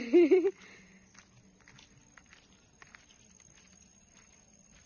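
Insects in the roadside grass and trees trilling in one steady, high, unbroken tone. A short voice sound cuts in during the first second.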